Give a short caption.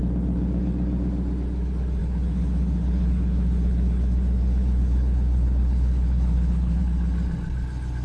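Dodge Challenger R/T's 5.7-litre Hemi V8 idling steadily, heard close to the exhaust tips and from under the car.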